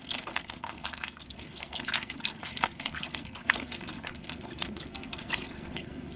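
Water trickling and splashing, with many small irregular splashes and drips that thin out near the end.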